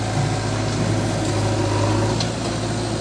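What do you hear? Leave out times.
JCB 3DX backhoe loader's diesel engine running steadily while its bucket digs and tips soil and stones into a steel tractor trolley, with scattered clatter and rattling as the clods hit the trolley.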